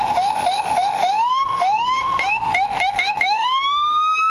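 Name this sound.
ambulance siren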